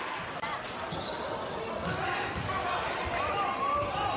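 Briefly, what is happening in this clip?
Live basketball game in a large gym.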